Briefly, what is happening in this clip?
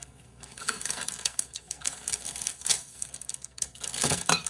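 Someone eating braised spicy chicken by hand and gnawing the last meat off the bones. Scattered small clicks come first.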